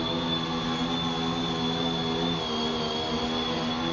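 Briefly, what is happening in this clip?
HobbyKing X900 tricopter's electric motors and propellers buzzing in flight, the pitch rising and falling as the throttle changes, with a thin steady high whine above.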